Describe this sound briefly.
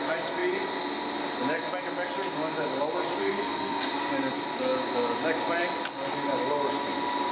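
People talking indistinctly over the steady drone of water treatment plant machinery, which carries a constant high whine throughout.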